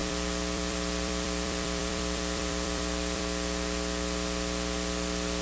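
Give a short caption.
Steady electrical mains hum: a buzz made of many evenly spaced overtones, over a layer of hiss.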